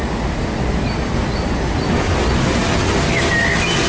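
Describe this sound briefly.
Outdoor ambience.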